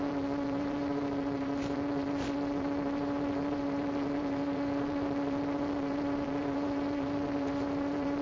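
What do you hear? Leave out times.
Electric motor and pusher propeller of a Multiplex EasyStar RC plane, heard from on board as a steady buzzing whine.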